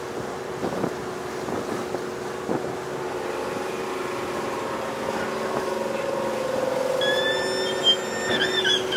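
A river car ferry's engine running with a steady drone. About seven seconds in, a high-pitched wavering squeal sounds for a couple of seconds.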